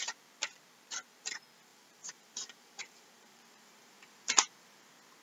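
Oracle cards being shuffled by hand: soft, irregular clicks and taps as the cards slide and knock together, with one louder snap about three-quarters of the way in.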